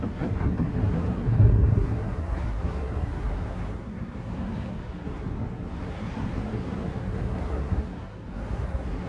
Ambiance Wind Strong Warehouse Loop
Loop - Strong wind into a Warehouse (metal rattles & movements)
Gears: Zoom H5 - Rode NT4 (designed sounds)
ambiance, ambiant, ambient, atmosphere, background, background-sound, blowing, gust, house, howling, loop, metal, metallic, storm, strong, warehouse, white-noise, wind, windy